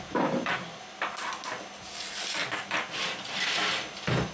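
The partly dismantled metal amplifier chassis being handled and shifted on a work table: a sharp knock at the start, small clicks and rattles, and another solid knock near the end.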